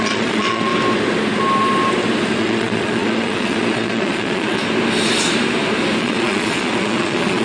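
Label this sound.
backup alarm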